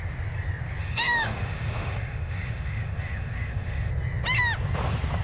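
Common gulls calling: two short, high calls, one about half a second in and one near the end, with a run of faint quick notes in between, over a low steady background noise.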